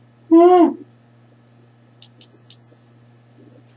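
A person's voice: one short vocal sound, about half a second long and falling a little in pitch, about half a second in. A few faint clicks follow, over a low steady hum.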